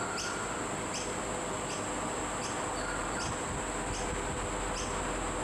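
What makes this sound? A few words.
insect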